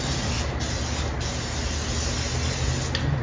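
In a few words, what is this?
aerosol spray can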